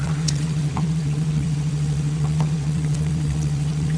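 Boat motor running steadily at trolling speed, a constant low hum with no change in pitch, with a few faint ticks over it.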